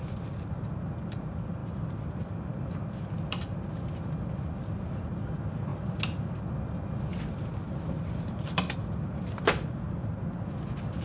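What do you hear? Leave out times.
Steady low drone of an airliner cabin in flight, with six sharp clicks or knocks at irregular intervals.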